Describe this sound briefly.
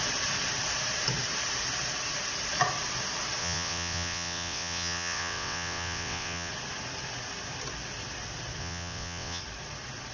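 Marinated pork belly sizzling as the pieces fry in a little oil in a coated frying pan.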